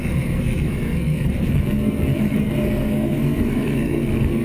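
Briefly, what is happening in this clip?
Mercury Marine engines of a 43-foot offshore catamaran powerboat running at speed.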